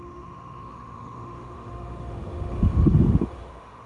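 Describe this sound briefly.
Outdoor central air conditioner condensing units, a Bryant among them, running in cooling mode.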